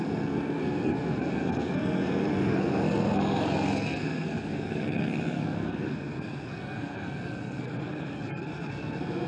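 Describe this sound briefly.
A long line of motorcycles riding past one after another, their engines running continuously. Now and then an engine rises in pitch as a bike accelerates past.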